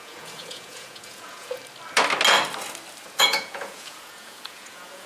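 Two brief clattering knocks of kitchenware, a glass bowl and spatula handled over a nonstick pot, about two and three and a half seconds in. Under them, a faint steady hiss of shredded chicken frying in oil.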